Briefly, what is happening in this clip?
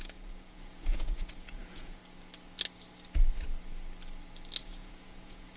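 Plastic Lego hinge bricks and clip pieces being handled and snapped together: irregular small clicks and clatter, with a few dull knocks on the tabletop.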